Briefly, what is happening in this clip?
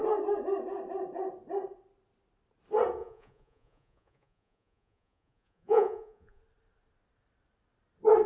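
A dog barking.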